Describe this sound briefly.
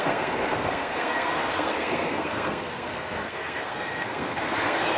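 Police motorcycle passing close.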